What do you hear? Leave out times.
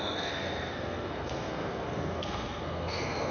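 Badminton rally: sharp racket strikes on the shuttlecock and repeated high squeaks of players' shoes on the court mat, over the steady murmur of voices in a large hall.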